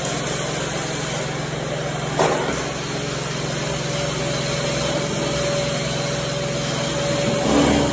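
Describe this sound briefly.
Hard-surface tile spinner tool running on a carpet-cleaning extraction machine's hoses: a steady drone of suction and spray as it is worked over the wet tile. A thin whistle comes and goes, with a few short knocks of the tool on the floor.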